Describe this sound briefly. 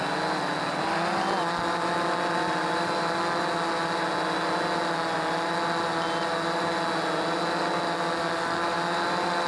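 Quantum Nova quadcopter's brushless motors and propellers running with a steady whine as it descends to land under return-to-home mode.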